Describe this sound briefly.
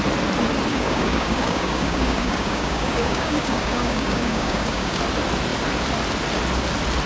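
Steady rain falling, an even hiss throughout.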